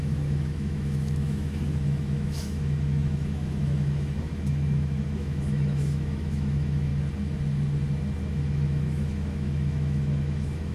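Boeing 787 Dreamliner cabin noise while taxiing: a steady low drone from the engines and air system, pulsing gently a little more than once a second. A few faint short clicks come through.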